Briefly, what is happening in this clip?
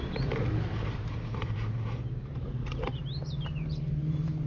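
Steady low motor hum.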